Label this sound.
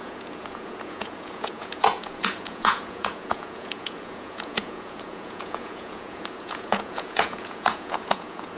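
slime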